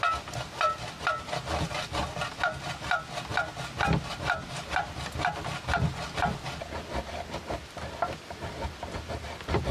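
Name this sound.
stirring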